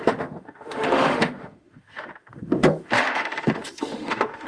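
Irregular scraping and rustling with a few sharp clicks and knocks from someone moving against the metal engine cowling and panels of a helicopter.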